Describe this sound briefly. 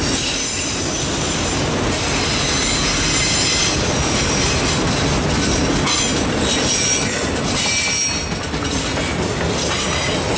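Freight train of autorack cars rolling past close by: a steady rumble of steel wheels on rail, with high-pitched wheel squeal that comes and goes.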